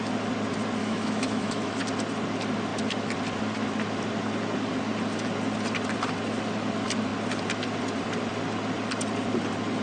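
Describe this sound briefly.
Paper being folded and creased by hand: small, scattered crinkles and clicks over a steady background hum.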